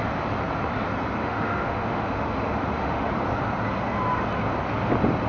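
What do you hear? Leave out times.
Steady low drone of an approaching Union Pacific train's diesel-electric locomotives, an SD70M leading, still distant and mixed with city traffic noise.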